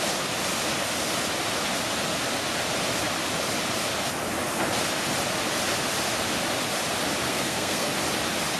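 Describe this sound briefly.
Waterfall cascading over boulders into a rock pool: a steady rush of falling water.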